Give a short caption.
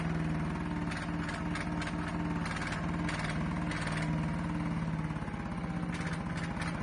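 Kubota RT120 Plus single-cylinder diesel engine idling with slow, even firing pulses.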